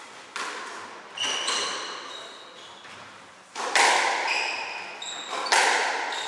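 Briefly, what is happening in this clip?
A squash rally.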